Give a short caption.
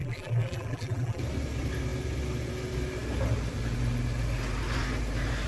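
A double garage door rolling open on its opener, with a steady low rumble throughout, while a Ford F-150 pickup's engine idles inside.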